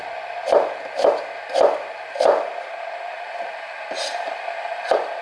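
Chef's knife slicing an onion into thick pieces on a plastic cutting board: a sharp knock of the blade on the board with each cut, about one every half second. Five cuts, a pause of a couple of seconds, then three more near the end.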